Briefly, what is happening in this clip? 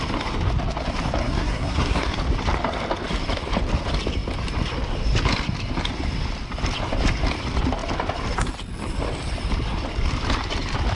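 Enduro mountain bike clattering at speed down a forest trail: tyres on dirt and roots with a constant run of knocks and rattles from the bike, over a heavy low rumble.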